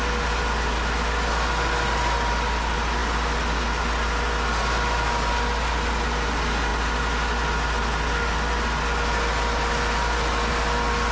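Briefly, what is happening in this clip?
Universal U650 tractor's four-cylinder diesel engine running steadily under load, heard from inside the cab, with the steady whine of the PTO-driven Zmaj Zemun 223 corn picker harvesting corn.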